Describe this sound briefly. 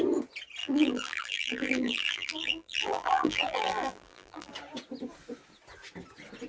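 Budgerigars chattering and warbling, with hens clucking at intervals underneath.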